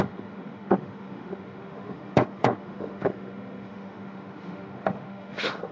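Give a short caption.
A whiteboard being wiped clean with a handheld duster: scrubbing strokes with about nine sharp knocks, irregularly spaced, as the duster strikes the board. A steady low hum runs underneath.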